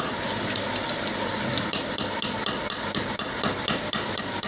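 Small hammer tapping a freshly cast silver button held in tongs against a stone slab, knocking off the slag crust. The light, ringing metallic taps come a few at a time at first, then settle into a steady run of about four a second from about two seconds in.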